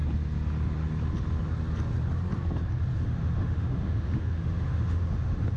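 Outboard motor running steadily at speed, driving a small inflatable boat over choppy water, with wind on the microphone and a few short knocks as the hull meets the chop.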